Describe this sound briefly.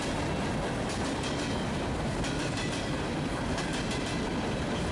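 Empty steel coal hopper cars of a freight train rolling past close by: a steady rumble of wheels on rail, with clickety-clack as the wheels pass over the rail joints.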